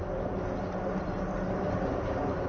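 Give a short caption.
Bombardier Innovia rubber-tyred airport people-mover train running steadily at speed along its guideway in a tunnel: a constant running noise with a steady multi-tone motor hum.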